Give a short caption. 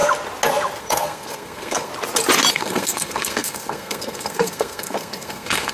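Irregular sharp metallic clicks, clinks and knocks of hand tools and a clamping device being fitted and adjusted on a steel rail.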